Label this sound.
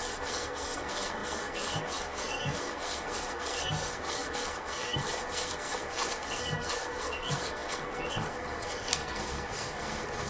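paper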